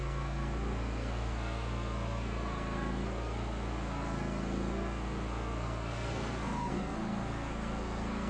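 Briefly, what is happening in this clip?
An engine runs steadily under the whole stretch. Metal shovels scrape and knock in wet concrete.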